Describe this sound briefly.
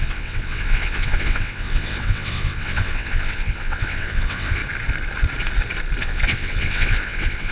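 Mountain bike ridden fast down a rocky dirt trail: tyres rolling and crunching over dirt and stones, with frequent knocks and rattles from the bike as it hits bumps.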